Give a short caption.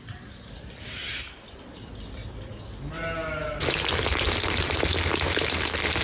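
Skewered lyulya kebabs deep-frying in hot oil in a cast-iron cauldron: two spells of loud crackling sizzle with a quieter gap between them.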